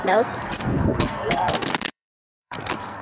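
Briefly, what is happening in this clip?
A few short, high-pitched vocal sounds, not words, over a steady hiss of wind and handling noise on the microphone.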